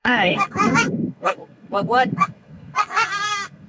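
A goat bleating over and over: a handful of short bleats, then a longer, quavering bleat near the end.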